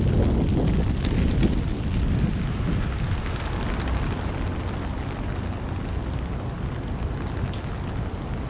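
Wind buffeting the microphone, a heavy low rumble that swells and eases, over a steady hiss of rain.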